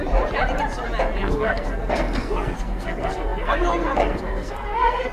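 Several voices of players and spectators at a girls' soccer match calling out and chattering, overlapping and unintelligible, over a steady low rumble.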